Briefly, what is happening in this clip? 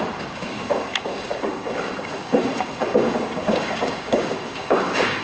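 Footsteps of a person and a dog walking on a padded floor: a run of soft, uneven steps.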